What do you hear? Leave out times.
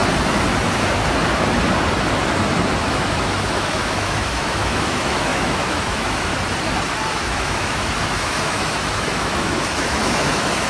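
Steady rush of surf breaking and washing up a shallow sandy beach.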